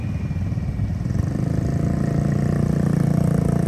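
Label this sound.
vehicle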